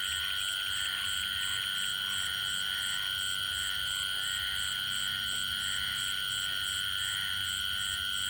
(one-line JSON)
{"title": "Koforidua, Ghana - Bonya Amphibians", "date": "2021-08-22 20:15:00", "description": "Variations of amphibian acoustic phenomena documented in Ghana. Specific species will be identified and documented off and onsite. Acoustic Ecologists are invited to join in this research.\n*This soundscape will keep memory of the place since biodiversity is rapidly diminishing due to human settlements.\nRecording format: Binaural.\nDate: 22.08.2021.\nTime: Between 8 and 9pm.\nRecording gear: Soundman OKM II with XLR Adapter into ZOOM F4.", "latitude": "6.07", "longitude": "-0.24", "altitude": "176", "timezone": "Africa/Accra"}